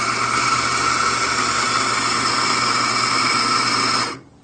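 Eureka Mignon Libra grind-by-weight espresso grinder running steadily with a whine while grinding coffee into a portafilter, then cutting off sharply near the end as the grinder stops itself at its set 16 g dose.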